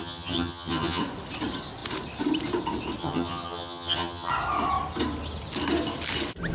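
European goldfinch fluttering inside a wire cage trap as hands handle it, with repeated sharp clicks and rattles from the metal wire cage.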